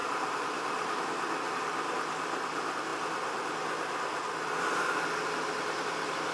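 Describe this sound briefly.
Small narrow-gauge park-railway diesel locomotive running.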